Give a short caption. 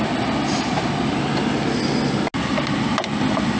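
Tin snips cutting a sheet-metal downspout elbow: scattered sharp snips and clicks at irregular intervals.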